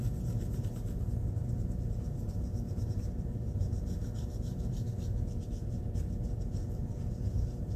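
Hand-held paper pencil tool rubbing and scratching over metal HVAC duct tape as the foil is pressed and stretched around raised letters: light, irregular strokes over a steady low hum.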